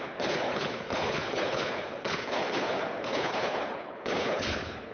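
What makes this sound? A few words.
fireworks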